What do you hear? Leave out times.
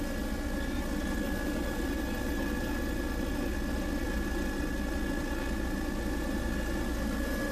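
Steady engine and airframe noise of a low-flying survey aircraft in level cruise, an even drone with a thin steady high whine over it.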